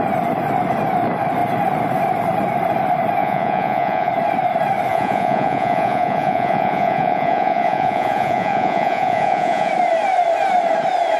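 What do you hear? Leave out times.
Motorcycle riding steadily through a road tunnel: a constant drone with a strong, slightly wavering tone over a rushing noise.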